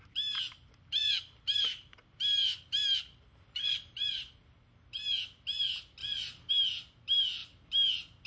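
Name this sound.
blue jay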